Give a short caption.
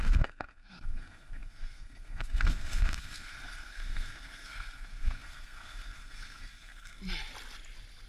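Muddy water sloshing and splashing around a runner's legs as they wade through a flooded trench.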